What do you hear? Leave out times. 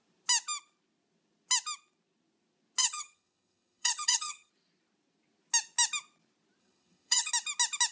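Squeaky toy being chewed by a pug, squeaking in groups of identical high-pitched squeaks.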